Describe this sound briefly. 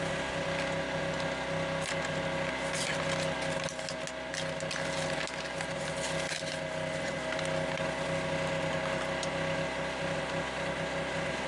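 A portable generator hums steadily throughout.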